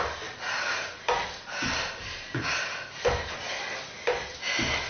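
Step-up jumps onto a wooden step stool: a trainer landing on the wooden step and back on the floor, a thud with a scuff roughly every two-thirds of a second, with puffs of hard breathing in the same rhythm.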